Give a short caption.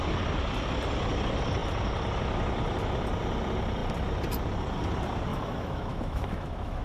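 Strong gusting wind carrying dust, buffeting the microphone with a loud, rough rumble.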